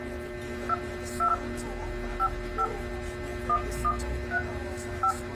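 Dial-pad key tones from an Infinix Smart 5 smartphone: about eight short two-tone DTMF beeps at uneven intervals as keys are tapped, picked out like notes on a piano. A steady low hum runs underneath.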